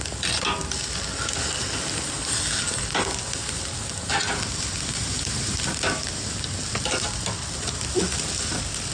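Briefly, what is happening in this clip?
Thick ribeye steaks sizzling on a charcoal grill grate, with scattered pops and crackles.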